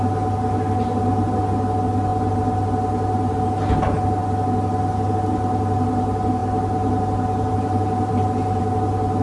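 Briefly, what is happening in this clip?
Refrigerated drinks vending machine humming steadily.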